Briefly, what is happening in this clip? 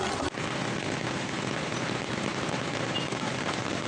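Heavy rain falling on a flooded street, a steady hiss of drops on water.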